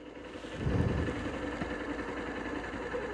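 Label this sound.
motorcycle engine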